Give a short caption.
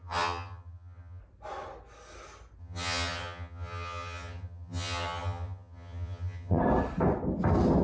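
A person breathing hard from exertion during a set of dumbbell hammer curls.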